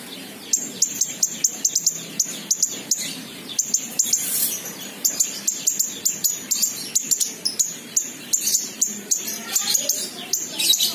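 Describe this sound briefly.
King konin (kolibri ninja, a sunbird) singing in rapid runs of sharp, high chirps.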